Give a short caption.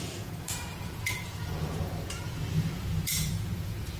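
Small plastic toy animal figures dropped one at a time into a glass bowl of soapy water, each landing with a sharp click.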